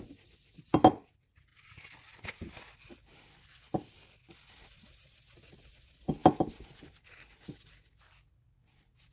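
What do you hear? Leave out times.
A rag rubbing polish over a steel axe head in bursts of quick back-and-forth strokes. The head scrapes and knocks against the wooden workbench now and then.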